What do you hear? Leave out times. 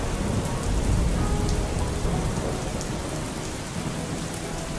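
Steady heavy rain.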